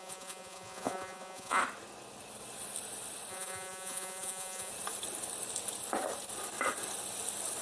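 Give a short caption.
Lemon ricotta pancake batter sizzling in butter on a hot griddle pan.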